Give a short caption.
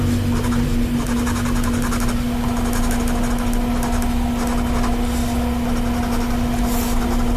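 Faber-Castell sepia ink pen scratching across sketchbook paper in a series of short strokes, drawing and shading lines. A steady low hum runs underneath.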